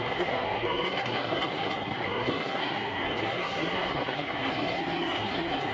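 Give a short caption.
Mitsubishi Crystal Mover automated people mover on rubber tyres running along its guideway, heard from inside the car: a steady running noise with a few steady high-pitched tones and occasional faint clicks.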